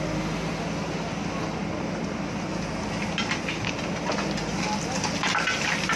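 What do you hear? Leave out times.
JCB backhoe loader's diesel engine running steadily under load as the backhoe arm digs.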